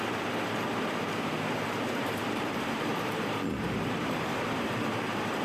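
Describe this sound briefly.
Steady, loud background noise with a low hum beneath it, and no speech.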